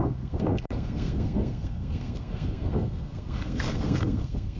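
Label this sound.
wind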